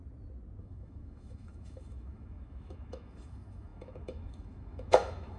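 Ford 2.7 EcoBoost oil filter cartridge being pressed into its canister by gloved hands: a few faint clicks and rubs, then one sharp snap about four and a half seconds in as the filter seats.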